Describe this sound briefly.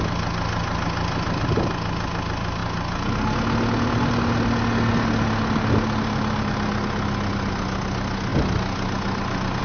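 Farm tractor's diesel engine running steadily.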